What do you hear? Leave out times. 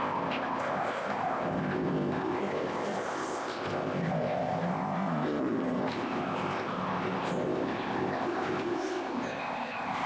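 Nissan S13-chassis drift cars sliding through corners: engines revving, the note rising and falling repeatedly with the throttle, while the tyres squeal and skid.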